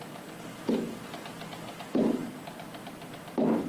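Three dull taps, each dying away quickly, landing about every second and a half: a hand tapping on an interactive whiteboard to change slides.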